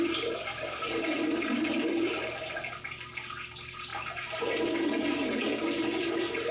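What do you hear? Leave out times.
Water rushing in a public restroom's plumbing, such as a toilet flushing or a tap running.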